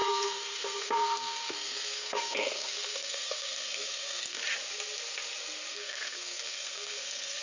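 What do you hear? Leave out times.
Chopped onions hitting hot cooking oil in an aluminium saucepan and sizzling, with a wooden spoon stirring and knocking against the pan.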